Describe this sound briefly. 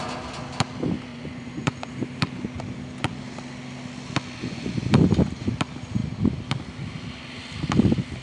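A basketball bouncing again and again on an outdoor hard court as it is dribbled, a string of sharp, irregularly spaced bounces.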